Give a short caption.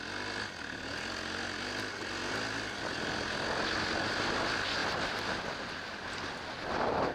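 Suzuki LT-Z400 quad's single-cylinder four-stroke engine under way on a dirt track, revving up and easing off as the rider rides the lap.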